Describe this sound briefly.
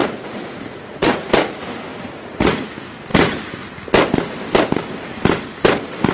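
Paramount Fireworks 'Magneto' 36-shot firework cake going off.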